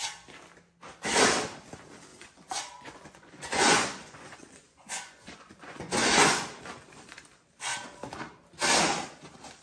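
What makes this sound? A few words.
snow shovel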